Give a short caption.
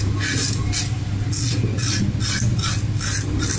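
RazoRock Hawk V2 single-edge safety razor with a Feather ProGuard blade cutting through lathered stubble, on the first pass with the grain.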